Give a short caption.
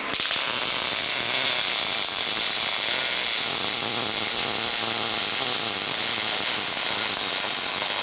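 MIG welding arc crackling steadily as a 3/8-inch steel flat bar is welded to an angle-iron frame.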